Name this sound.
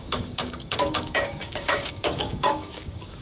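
ratchet wrench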